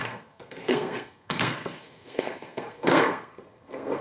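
Irregular rustling, scraping and light knocks from handling a large potted plant and its support pole, in uneven bursts, loudest a little past halfway.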